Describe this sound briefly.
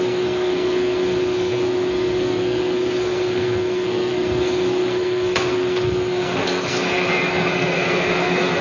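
Metal lathe running steadily with a constant hum while it turns a steel shaft for thread cutting.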